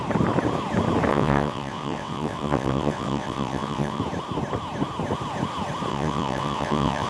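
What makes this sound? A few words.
siren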